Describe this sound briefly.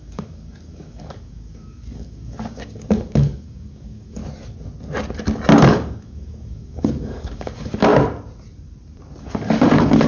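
Hands handling a cardboard gift box.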